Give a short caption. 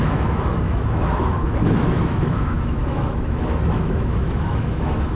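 BNSF freight train rolling along, heard from aboard: a loud, steady rumble of wheels on rail and rattling cars over a steady low drone.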